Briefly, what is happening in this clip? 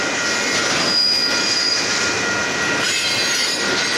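Freight train cars rolling past at close range: a steady, loud clatter and rumble of wheels on rail, with a continuous high wheel squeal.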